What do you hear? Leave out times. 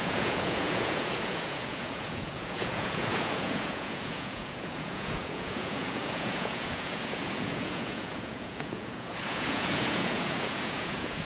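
Small waves breaking and washing up a sandy beach, surging and easing a few times, with wind buffeting the microphone.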